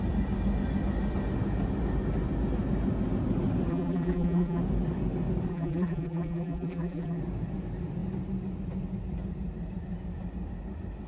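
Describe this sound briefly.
Two ALCO WDM3A diesel locomotives, each with a V16 ALCO 251 engine, working a passenger train past: a deep engine rumble with wheels clacking over the rail joints.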